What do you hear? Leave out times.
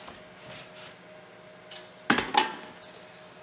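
Boston Dynamics SpotMini's electric motors humming steadily as it moves, with dishes and glass clinking.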